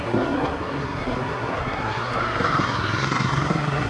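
Motorcycle engine running steadily at riding speed, heard from the bike itself, under a steady rush of road noise.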